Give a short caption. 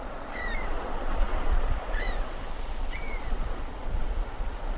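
Sea waves washing steadily, with about half a dozen short gull cries scattered through.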